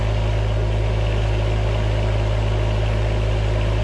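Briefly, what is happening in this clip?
Engine idling steadily.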